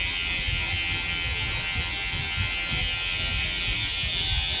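Cordless hair clipper with a 1.5 guard comb and its taper lever open, running with a steady buzz as it is swept upward through short hair in a scooping motion, blending out a line in a fade.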